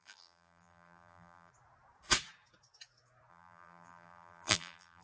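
Two .22 LR rifle shots about two and a half seconds apart, each a single sharp crack, from a Ruger 10/22 semi-automatic fitted with a Kidd barrel.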